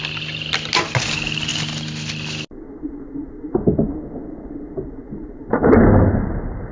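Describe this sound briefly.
A bow shot.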